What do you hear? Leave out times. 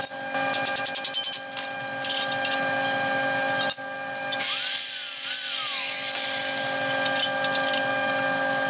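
MIG welding on steel plate: the arc crackles in several separate bursts of tack welds and short beads, over a steady hum that runs between them.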